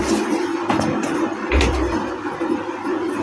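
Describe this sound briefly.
Hands pinching and rolling soft dough into balls over a steel plate.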